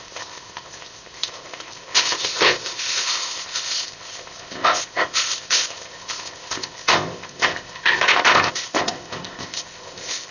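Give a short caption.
Kitchen scissors snipping dried chili peppers into small bits over a ceramic plate.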